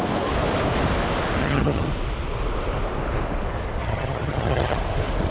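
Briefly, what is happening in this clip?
Wind buffeting the microphone over waves washing against jetty rocks: a steady rush that swells and eases.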